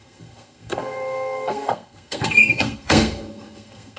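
Clamshell heat press being closed down onto a towel for a pre-press. A short steady mechanical whir and some rattling lead up to a sharp metallic clunk about three seconds in, which rings briefly as the press locks shut.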